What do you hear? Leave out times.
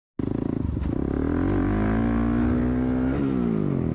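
450cc four-stroke motocross bike engine being ridden hard, revving up and down over and over.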